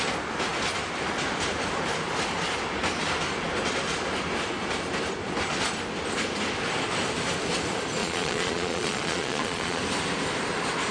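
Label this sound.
freight train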